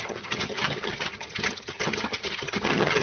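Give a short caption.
Dried fruit mix poured from its plastic bag into a clear canister: a continuous clatter of small pieces dropping in, with the bag crinkling.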